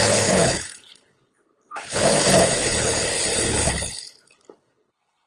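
Industrial single-needle sewing machine running as it stitches a folded fabric strip. It runs in two bursts, a short one of about a second and then a longer one of about two seconds, and stops a little past three and a half seconds in.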